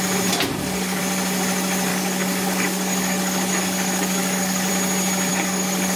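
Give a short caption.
Front-loading washing machine spinning at a steady high speed.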